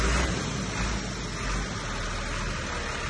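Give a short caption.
Heavy diesel earthmoving machinery working, the engine running hard throughout.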